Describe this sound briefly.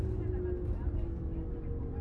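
2002 New Flyer D40LF diesel city bus heard from inside while driving: a deep steady drone with whining tones that slide in pitch as the bus speeds up and slows.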